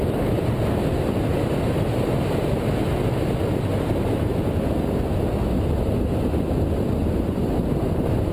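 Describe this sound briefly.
Engine and wind-rushing noise of a 2004 Mini Cooper S at speed on a race track. Its engine is a supercharged 1.6-litre four-cylinder. The sound is heard through a hood-mounted camera, where wind on the microphone blurs it into a steady rumble with no clear shifts.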